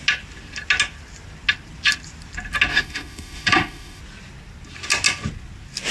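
Irregular metallic clicks and clinks, some with a short ring, as a socket and torque-wrench ratchet are fitted to and turned on bolts on a car's lower suspension arm.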